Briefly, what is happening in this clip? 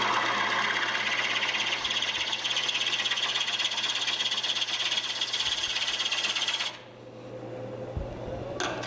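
A gouge cutting across the face of a spinning maple blank on a wood lathe, facing it off: a loud, rough shearing noise in several long passes. Between the passes there are short breaks in which only the lathe motor's steady hum is heard.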